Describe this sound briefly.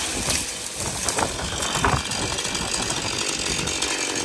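Husqvarna 440 two-stroke chainsaw running as it finishes the cut through the tree trunk.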